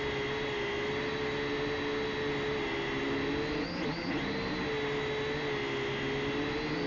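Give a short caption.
Quadcopter's electric motors and propellers whining steadily, picked up close by the camera on board.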